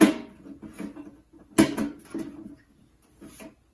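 Knocks and clunks of a steel .50 cal ammo can being tipped and handled on a workbench: two sharp knocks at the start and another about one and a half seconds in, with fainter scraping between.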